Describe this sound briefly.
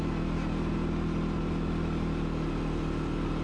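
CFMoto 450L ATV's single-cylinder engine running under way at a fairly constant speed.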